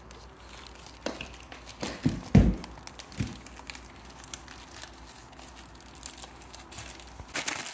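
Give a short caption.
A thin clear plastic bag crinkling and rustling as a cordless reciprocating saw is worked out of it.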